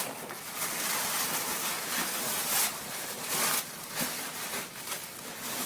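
Rustling and scraping of a red fabric gift bag and the packaged toy inside it as a toddler pulls at it, with a few louder rustles a few seconds in.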